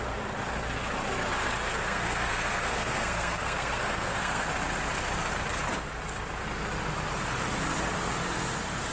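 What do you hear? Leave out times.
Steady drone of a truck engine running, low and even, with road traffic noise around it.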